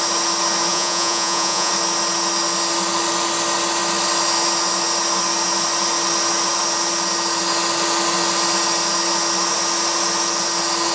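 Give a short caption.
A wood router spindle on a CNC router table runs with a steady high whine while its bit carves the workpiece. A dust collector runs underneath.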